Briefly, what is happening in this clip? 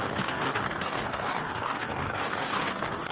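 Wind rushing and buffeting over the microphone from a moving vehicle, with the vehicle's running noise underneath: a steady, loud rush.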